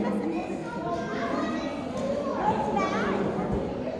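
Children's voices and chatter in a large hall, with a couple of rising high-pitched calls.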